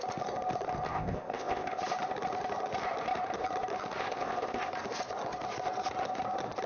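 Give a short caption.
A steady background drone holding one constant mid-pitched tone over a noisy hiss.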